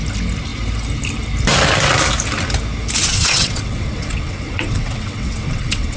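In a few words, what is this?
pouring water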